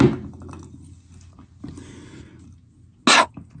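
A man's brief non-speech vocal sounds: a sudden one at the start that fades over about half a second, a faint breath about two seconds in, and a short sharp one near the end.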